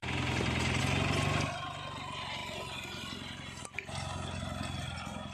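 Captain mini tractor's engine running steadily under load while pulling a mouldboard plough through the soil. It is loudest for the first second and a half, then softer, with a brief click and dropout about four seconds in.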